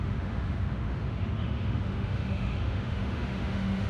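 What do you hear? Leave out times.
Road traffic on a wide city road. Auto-rickshaws, cars and motorcycles drive past one after another, their engine and tyre noise swelling and fading with each pass.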